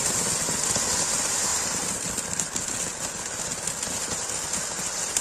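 Anar (flower-pot) fireworks fountains spraying sparks with a steady hissing rush and a few faint crackles, easing off near the end.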